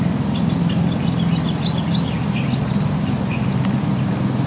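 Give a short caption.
Small birds chirping in short, quick notes over a steady low mechanical hum.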